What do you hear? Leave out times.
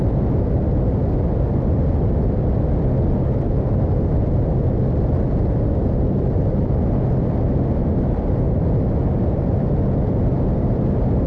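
Motorcycle cruising at a steady highway speed: a constant engine drone mixed with heavy wind and road noise at the bike-mounted camera, with no change of throttle.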